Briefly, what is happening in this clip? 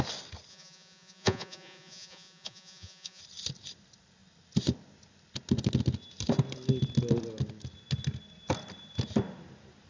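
Computer keyboard typing in several quick bursts of key clicks, with single clicks in the gaps between.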